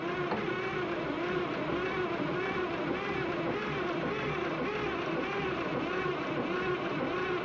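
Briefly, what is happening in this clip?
Starter cranking the Cummins Big Cam IV 400 inline-six diesel of a 1988 Kenworth K100E that has sat unused for nine years. The engine turns over steadily for a long stretch with an even rising-and-falling rhythm and does not catch.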